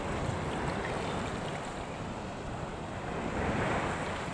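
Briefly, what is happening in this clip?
Sea water washing and surging around people standing in the shallows.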